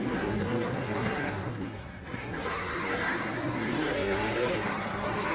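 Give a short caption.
Drag race cars' engines at full throttle, rising in pitch.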